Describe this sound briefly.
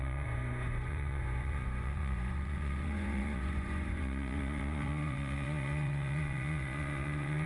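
Racing motorcycle engine at high revs, heard from the bike itself over a steady rush of wind.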